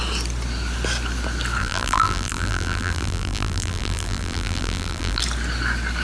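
A man chewing a mouthful of meatloaf with his mouth close to the microphone, quiet and soft, with a couple of faint ticks, over a steady low electrical hum.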